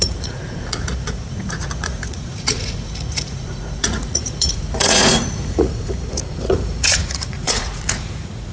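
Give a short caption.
Chunks of calcium carbide dropped with tongs into a glass filter flask holding water: a run of light glassy clinks and taps.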